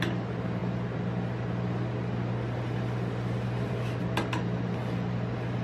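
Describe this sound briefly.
Metal spatula scraping across a steel ice-cream cold plate as frozen orange ice cream is pushed up into rolls.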